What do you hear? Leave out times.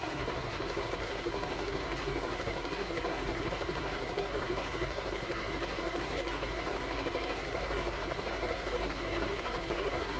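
Singer Tradition 2282 sewing machine running steadily as it sews a dense satin stitch at full zigzag width. The stitch length is under 1 mm, so the fabric feeds slowly.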